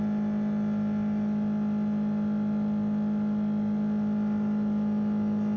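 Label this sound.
jet engine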